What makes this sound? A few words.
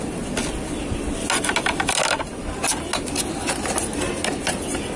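rooster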